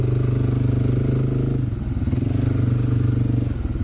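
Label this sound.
ATV engine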